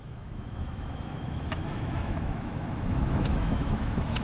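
Steady low rumble of road traffic, growing louder over the first couple of seconds, with four or five sharp clicks as a large knife works scaled tilapia on a wooden chopping stump.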